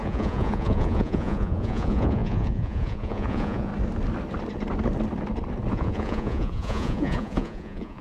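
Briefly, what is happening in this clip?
Mountain bike riding over rough trail: a steady clatter of tyres, frame and chain over roots and stones, with wind rumbling on the microphone.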